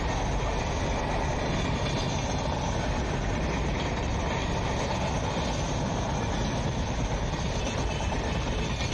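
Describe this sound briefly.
Express passenger train of LHB coaches passing at speed: a loud, steady rumble of wheels on the rails.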